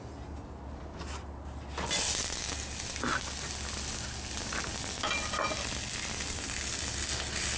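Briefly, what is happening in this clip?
Sliced onions hitting an oiled cast-iron flattop griddle and sizzling in canola oil.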